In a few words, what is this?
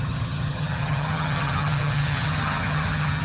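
propeller aircraft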